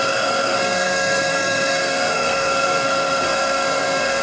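Spindle of a 1987 Kitamura Mycenter 2 vertical machining center running at 3,000 RPM, a steady whine of several fixed tones. At the very end the pitch rises as the spindle speeds up toward 4,000 RPM.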